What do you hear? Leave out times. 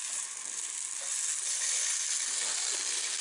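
Flour-dredged pink salmon steaks frying in a nonstick pan: a steady high sizzle with scattered pops and crackles.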